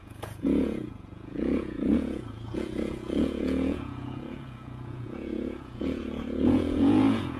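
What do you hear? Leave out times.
KTM 500 EXC single-cylinder four-stroke enduro engine under riding load, revving up and down in repeated bursts of throttle, its pitch rising and falling, with occasional short knocks.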